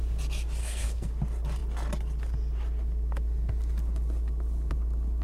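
A steady low hum inside a car's cabin, with scattered light clicks and a brief rustle about a second in as the interior trim is handled.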